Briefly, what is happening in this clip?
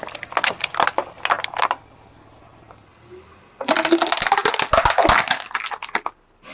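Car tyre rolling over and crushing plastic bottles and spouted drink pouches, in several bursts of crackling and crunching.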